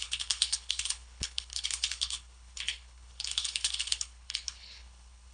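Typing on a computer keyboard: quick runs of keystrokes in several short bursts separated by brief pauses, the last few taps near the end.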